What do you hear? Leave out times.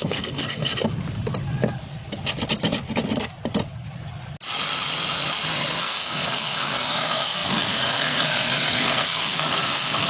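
A hand plane scraping along the edge of a wooden board in a run of strokes.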